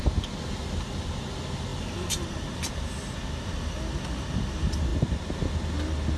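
Steady low rumble of road and engine noise inside a moving car's cabin, with a few faint ticks and a louder bump near the end.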